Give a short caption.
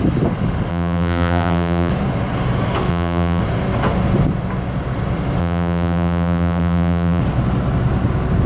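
Doosan DX255LC excavator's DL06P six-cylinder diesel engine running steadily, with a few short knocks and brief squeals over the engine hum.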